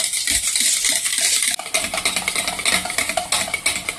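Wire whisk beating eggs in a stainless steel bowl, the tines clicking quickly and evenly against the metal. The eggs are being whipped toward a foam.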